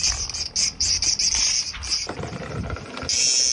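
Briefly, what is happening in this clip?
Large brown cicadas (abura-zemi) calling in numbers.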